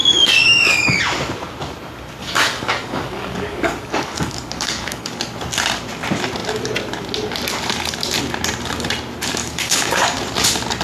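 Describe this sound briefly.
Paper and packaging being handled and unfolded by hand: irregular rustling with scattered light clicks and taps.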